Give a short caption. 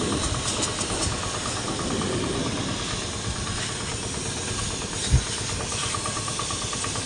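Pressure-washer lance spraying a steady hiss of high-pressure water onto a truck's wheel rim and tyre, rinsing off touchless foam cleaner.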